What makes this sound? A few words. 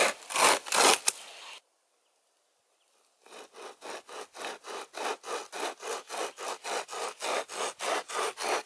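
saw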